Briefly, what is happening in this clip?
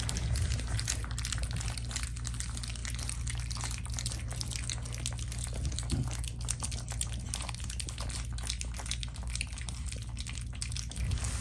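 Four-week-old French bulldog puppies lapping and smacking at soft weaning mush in a stainless steel bowl: a continuous patter of small wet clicks and slurps, over a steady low hum.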